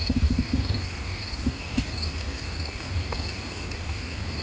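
Crickets and other insects chirping in the grass: a faint high pulsed chirp about twice a second over a steady high drone, with low rustling near the microphone and a couple of faint clicks.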